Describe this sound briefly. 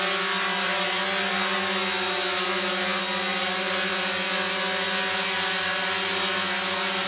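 DJI Mavic quadcopter hovering in place, its four propellers giving a steady whine whose pitch holds even.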